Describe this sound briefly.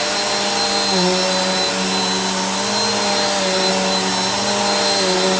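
Vacuum cleaner running steadily while its head is pushed back and forth over a thick rug: a steady motor hum with a high whine over the rush of airflow.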